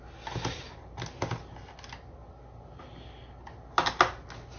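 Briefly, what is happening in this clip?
Phillips screwdriver working screws out of a portable speaker's plastic housing: scattered light clicks and ticks from the driver tip and screws.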